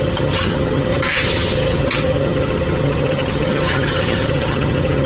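Tarot cards being drawn and laid down on a cloth-covered table: a few short swishes and soft taps, the longest swish about a second in. A steady low hum runs underneath.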